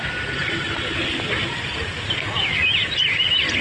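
A small bird singing a quick run of chirps, starting about halfway through, over faint outdoor background noise.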